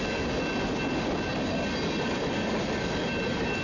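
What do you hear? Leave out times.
Freight train of boxcars rolling past, steel wheels rumbling with a faint steady high squeal.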